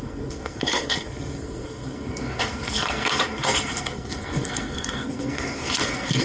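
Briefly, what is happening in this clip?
Pokémon trading cards being handled and flipped through by hand: faint sliding and rustling, with a handful of sharp card flicks spread through.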